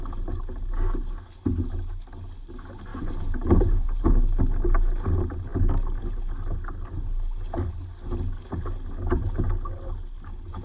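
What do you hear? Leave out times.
Water slapping and lapping against a plastic fishing kayak's hull, with a low uneven rumble and scattered knocks.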